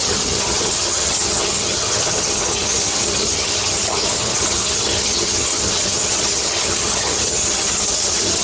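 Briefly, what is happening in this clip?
Chicken pieces frying in hot grease in a skillet: a steady sizzle with fine crackling.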